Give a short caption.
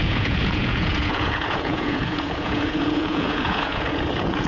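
Mountain bike rolling over a stony dirt trail: a continuous rush of tyre and frame noise with wind on the microphone.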